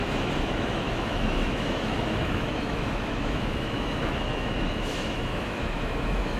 Delancey St, New York, NY, USA - Fast car, fast train
Recording made inside Delancey Street/Essex Street station.
A man is singing the "Fast Car" while the F train approaches.
United States, 7 May 2021, 11:00